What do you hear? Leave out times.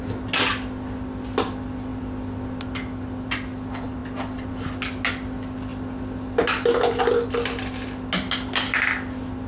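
Plastic sippy cups, bottles and lids clattering and knocking together as a toddler rummages through a drawer of them: scattered single clicks.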